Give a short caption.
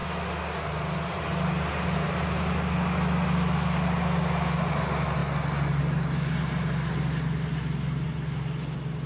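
DB class 218 diesel-hydraulic locomotive running under power as it hauls a regional train past.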